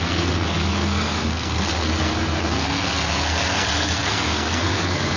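Monster truck engine running loud, with a deep steady rumble.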